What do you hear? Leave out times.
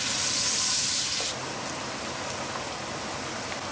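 Diced white onions frying in hot oil in a pot.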